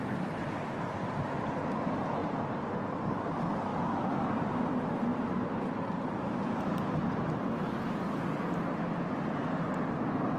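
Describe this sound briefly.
City road traffic: cars driving past one after another, a steady rush of engine and tyre noise that swells and fades gently as each one goes by.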